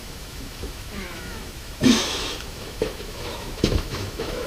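A boulderer straining on an overhang: a short high whine about a second in, a loud hissing exhale about two seconds in, then a single sharp knock near the end.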